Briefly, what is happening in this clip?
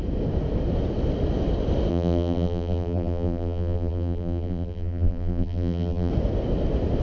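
Airflow rushing over the camera microphone in paraglider flight: loud, continuous low wind noise that swells and eases, dropping back briefly a couple of times.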